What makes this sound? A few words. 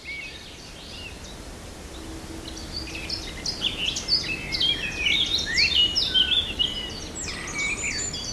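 bird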